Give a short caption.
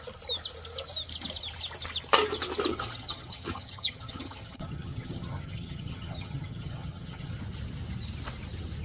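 Chickens clucking.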